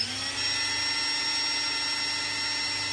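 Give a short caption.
An electric drill drilling out a hole in a fabricated metal dethatcher spindle hub.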